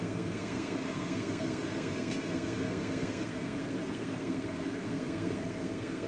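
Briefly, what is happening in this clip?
Steady rumbling hiss of a stovetop with a lidded wok of braise cooking on it, with a few faint ticks.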